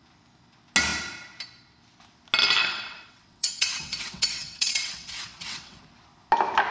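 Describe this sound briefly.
Hand hammer striking red-hot 3/8-inch mild steel rod on a steel anvil to forge it into shape. The blows are sharp and ring out briefly. They come in groups of a few strikes with short pauses between.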